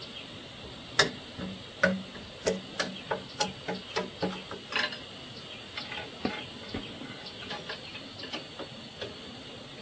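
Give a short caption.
Hand work on a single-cylinder diesel engine.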